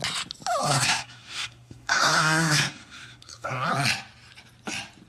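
Small terrier-type dog making gremlin sounds: about four grumbling, warbling calls whose pitch bends and wavers, the longest and loudest about one and a half seconds in.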